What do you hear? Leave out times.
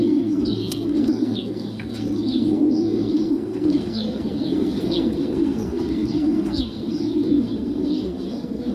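Pigeons cooing, many at once, in a steady unbroken murmur, with small birds chirping quickly and repeatedly over the top.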